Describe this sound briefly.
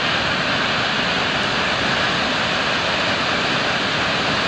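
Saala waterfall's water rushing steadily down its cascade as an even, full roar of falling water.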